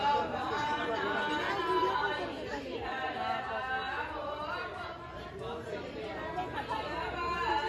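Many people talking at once: the overlapping chatter of a crowd of seated and standing guests, with no one voice standing out.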